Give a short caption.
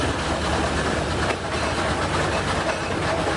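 Steam road roller passing close by, its engine and iron rolls giving a loud, steady rapid clatter and rumble.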